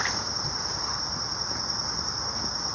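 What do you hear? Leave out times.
Insects calling in a steady, unbroken high-pitched chorus.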